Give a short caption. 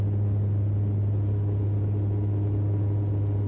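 Turboprop airliner's propellers and engines heard inside the passenger cabin during the climb after takeoff. It is a loud, steady drone with a strong low hum and several fainter higher tones above it.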